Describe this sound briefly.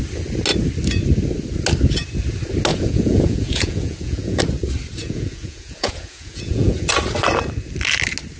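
Hoe chopping into dry soil and cassava roots.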